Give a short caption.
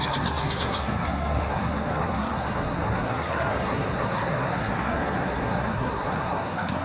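Steady, loud outdoor background rush.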